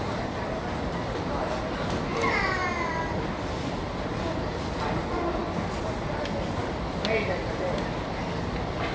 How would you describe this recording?
at the ticket office of the metro station nearbye an escelator - distant traffic noise, international city scapes and social ambiences